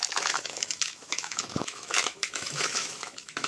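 Plastic scoop scraping and stirring coarse, gritty potting soil in a plastic basin: a continuous crunching, rustling scrape of soil and small chunks of rock. A dull knock comes about one and a half seconds in.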